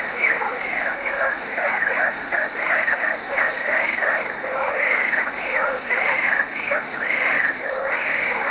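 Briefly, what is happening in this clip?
Chorus of several male pool frogs (Rana lessonae) calling over one another, territorial 'ouais' calls mixed with mating songs in a dense rapid run of croaks.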